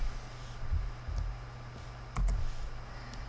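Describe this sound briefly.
A few separate sharp clicks of computer keys.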